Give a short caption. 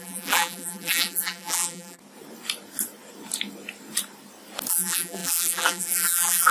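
Hands squeezing and dropping sticky slime into a glass dish: a string of short wet clicks, pops and crackles at irregular times.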